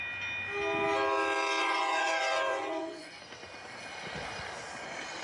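MBTA commuter train sounding its horn as it reaches the grade crossing, a loud pitched blast between about a half and two and a half seconds in. Then the passenger coaches roll past with a steady rush of wheel and rail noise.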